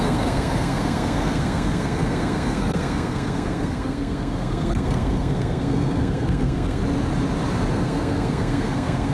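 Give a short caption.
Steady engine and tyre noise of a diesel car driving on worn, patched asphalt, heard from inside the cabin.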